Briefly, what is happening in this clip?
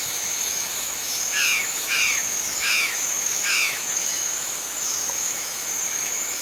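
Field ambience: a steady high-pitched insect trill.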